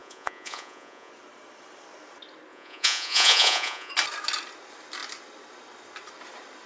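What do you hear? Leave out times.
Kitchen handling sounds: a spoon clicking and scraping against a pot of broth as soybean paste is stirred in.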